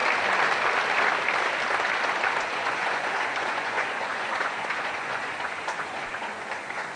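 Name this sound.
applause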